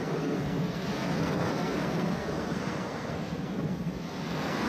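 Steady wind buffeting the microphone, with the wash of sea waves on the shore.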